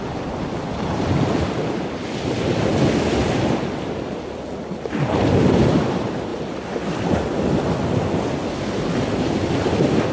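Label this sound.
ocean waves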